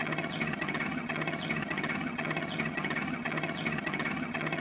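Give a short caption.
A thump.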